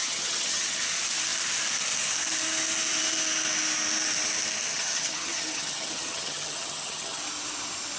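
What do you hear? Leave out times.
N gauge model electric trains running on KATO Unitrack.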